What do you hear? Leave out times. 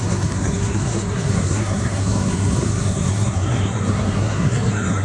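A steady low engine drone with a constant hum, unchanging throughout, over a general background haze.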